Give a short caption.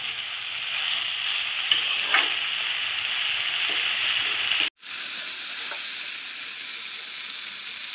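Taro stolons and potatoes sizzling in oil in a kadai.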